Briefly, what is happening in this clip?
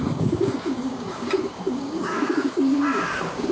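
Wood pigeons cooing in repeated low, soft phrases, with faint chirps of small birds behind.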